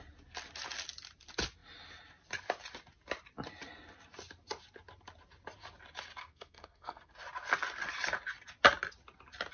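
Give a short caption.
Hands handling a small cardboard box of washi tape and stickers and its plastic packaging: quiet rustling, crinkling and scraping of card and plastic, with scattered sharp clicks and taps.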